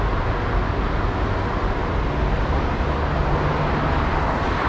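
Steady city-street traffic noise, a continuous low rumble with a faint low hum in the middle.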